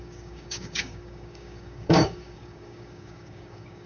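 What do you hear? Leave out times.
Metal fork cutting into a slice of lasagna and knocking against the plate.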